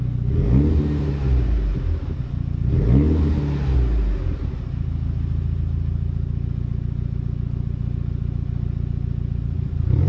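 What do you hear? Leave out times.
Mitsubishi Lancer Evolution IX's turbocharged 4G63 inline-four engine revved through an ETS catback exhaust on the stock catalytic converter and downpipe.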